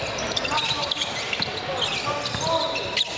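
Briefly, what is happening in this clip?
Live basketball game sounds in a large echoing gym: a ball bouncing on the hardwood court, short high sneaker squeaks, and overlapping voices of players and spectators calling out.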